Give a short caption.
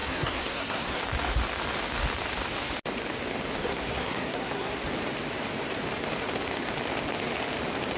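Steady rain falling on a wet paved road, an even hiss with faint individual drop ticks.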